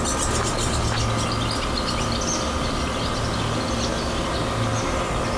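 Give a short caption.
Swallows twittering in short, high chirps over a steady low hum.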